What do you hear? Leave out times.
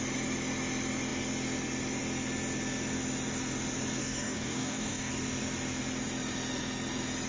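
Compressed-air gravity-feed spray gun hissing steadily as it sprays paint, over a steady low mechanical hum.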